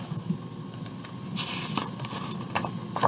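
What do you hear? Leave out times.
Pages of a large picture book being handled and turned: a few soft taps and paper rustles.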